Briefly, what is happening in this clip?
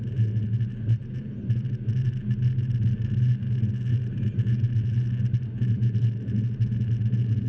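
Cockpit noise of a Learjet 35A rolling out after touchdown: its Garrett TFE731 turbofans and the wheels running steady on the runway, with many small knocks and rattles.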